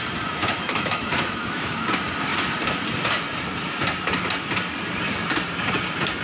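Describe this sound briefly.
Passenger coaches of a train rolling past close by: wheels clicking over rail joints over a steady rumble, with a thin wavering squeal throughout.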